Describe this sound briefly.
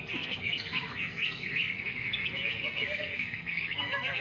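Many caged cucak ijo (green leafbirds) singing at once in a contest, a dense, continuous chorus of rapid chirps and trills.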